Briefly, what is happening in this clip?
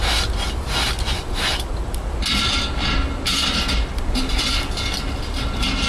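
Repeated scraping and rubbing strokes against a Dutch oven as a freshly baked loaf is worked loose from it. The strokes are irregular.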